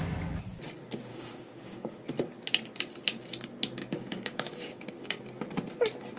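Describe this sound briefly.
Plastic laptop case being pried apart with a plastic card.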